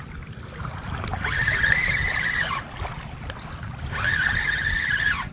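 Spinning reel being cranked to wind in line: a whirring whine that comes in two spells, each a little over a second long.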